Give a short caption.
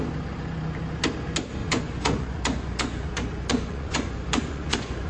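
Steel hammer knocking the yoke of a tractor PTO cardan shaft onto its shaft.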